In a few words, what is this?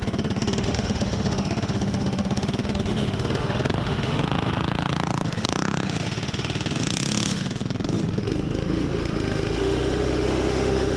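mini bike engine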